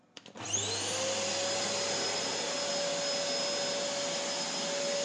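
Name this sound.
vacuum cleaner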